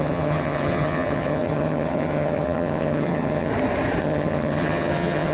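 Mountain bike rolling downhill, with tyre and wind rush on the bike-mounted camera's microphone and a steady whine that drops slightly in pitch near the end.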